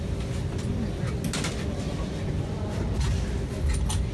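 Steady low hum inside a stationary Em-501-series metro car standing at a platform, with a faint continuous tone, a few scattered clicks and knocks, and faint voices.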